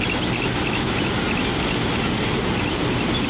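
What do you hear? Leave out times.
Birds chirping in many short, high notes, some quick and clustered, over a steady low background hiss.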